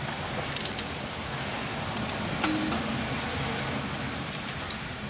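Scattered sharp metallic clicks and clinks of hand tools and a bolt being handled, with a short run of clicks about half a second in, over a steady hiss.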